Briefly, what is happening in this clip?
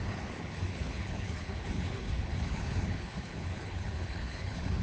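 BNSF freight train's boxcars rolling past, a steady low rumble of steel wheels on rail.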